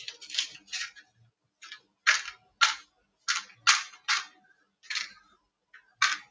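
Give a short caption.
Kitchenware being handled and set down on a countertop: irregular sharp clinks and knocks of bowls and utensils, more than a dozen in all.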